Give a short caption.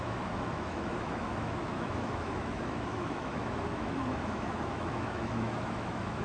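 Steady low rumble of railway station ambience: trains and rail traffic around the platforms, with no single event standing out.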